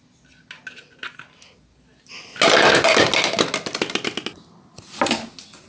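Plastic toy bowling pins knocked over, clattering onto a wooden chair seat and the floor about two and a half seconds in, with one more sharp knock near the end.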